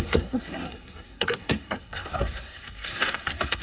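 Irregular knocks and clatter of a fishing rod and reel being pushed against and into a perforated metal trash can, over a low rumble.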